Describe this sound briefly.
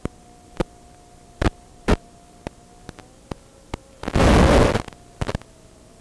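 Hiss from the audio channel of an analog FPV video link, with a faint wavering tone underneath, broken by a dozen or so sharp static crackles and two loud bursts of static.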